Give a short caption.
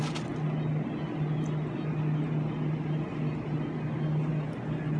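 A steady low mechanical hum, with a few short light clicks.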